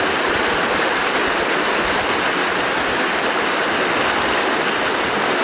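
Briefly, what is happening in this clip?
Fast-flowing stream rushing over rocks: a steady, even rush of running water.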